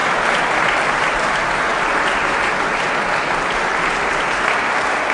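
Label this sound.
audience applause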